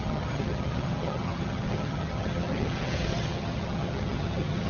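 Steady ship engine rumble mixed with wind and rushing water, heard on the deck of a vessel under way. The hiss of water swells about halfway through and again near the end.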